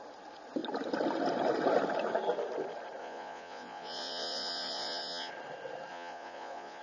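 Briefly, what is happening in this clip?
Scuba diver breathing underwater through a regulator.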